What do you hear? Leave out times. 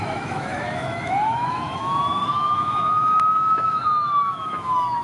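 Ambulance siren wailing in a slow fall, rise and fall again, over the noise of street traffic.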